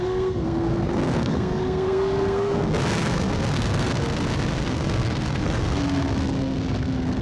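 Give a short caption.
2007 Yamaha R1's inline-four engine pulling hard at speed.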